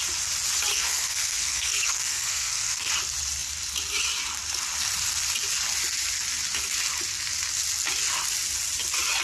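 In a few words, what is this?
frying rice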